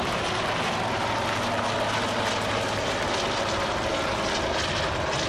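Airbus Super Puma helicopter in flight: steady, loud rotor and twin turboshaft engine noise.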